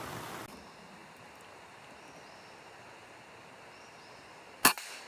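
A single sharp shot from a scoped hunting rifle about four and a half seconds in, at a squirrel sitting on a branch. A fainter knock follows a split second later.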